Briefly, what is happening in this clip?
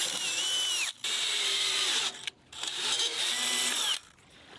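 Power drill running in a series of short runs, starting and stopping, while holes are drilled and tapped in an aluminium bracket.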